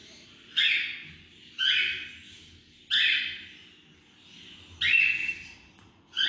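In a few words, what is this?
parrot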